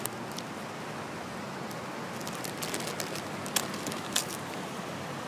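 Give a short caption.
Steady watery hiss across flooded bayou, broken by several short crackling rustles.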